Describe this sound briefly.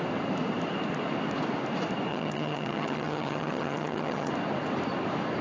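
Distant jet airliner engine noise across the airport, a steady, even rushing rumble.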